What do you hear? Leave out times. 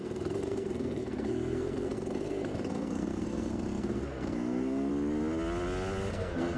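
Dirt bike engine running on the trail, its revs rising and falling.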